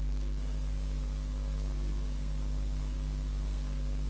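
Steady electrical hum with a low buzz and faint hiss, unchanging throughout: mains hum picked up in the narrator's microphone chain.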